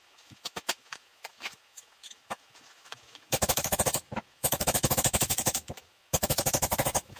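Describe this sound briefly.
Ball-peen hammer tapping thin steel rose petals against a padded wooden stump to dish them. The taps come in short runs of rapid strikes with pauses in between.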